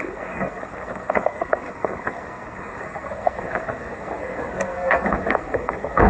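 Rustling and scattered small clicks of a handheld phone and its clip-on earphone microphone being handled, with one loud thump a little after six seconds in.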